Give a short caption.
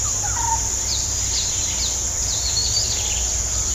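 Forest ambience: a steady high insect drone.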